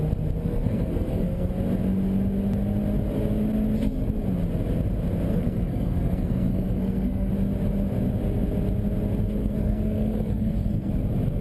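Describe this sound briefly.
Car engine driven hard on a hot lap.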